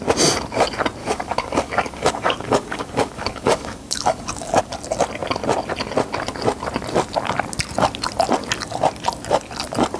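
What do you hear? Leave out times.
Close-miked eating sounds: chewing flower buns and japchae, with many wet mouth clicks and smacks.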